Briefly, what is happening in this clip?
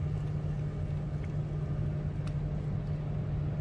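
Steady low engine drone that holds unchanged throughout. A few brief high peeps sound over it.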